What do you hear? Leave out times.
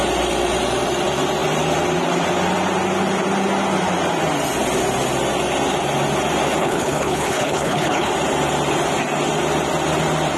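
Truck-mounted borewell drilling rig and its air compressor running loudly and steadily while drilling.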